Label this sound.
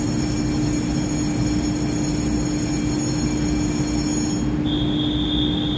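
electric train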